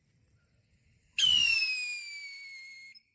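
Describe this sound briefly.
Two Dragon whistling rockets launched one after the other.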